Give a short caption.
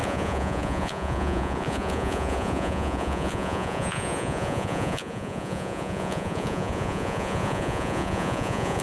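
City street traffic: motor vehicles running.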